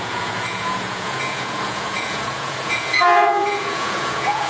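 Diesel passenger locomotive passing close along a station platform with the steady rumble of the train, and one short horn blast about three seconds in.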